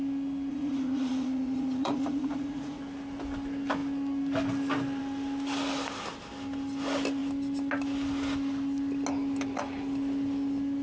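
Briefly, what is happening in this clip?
A steady low hum at one pitch throughout.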